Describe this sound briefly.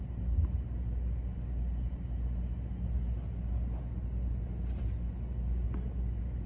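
Steady low rumble with a faint hum, under a few short sharp knocks of a tennis ball being bounced and struck.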